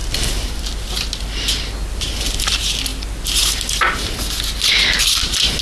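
Tarot cards being shuffled and dealt onto a table: faint scattered rustles and soft clicks of the cards, a little louder near the end.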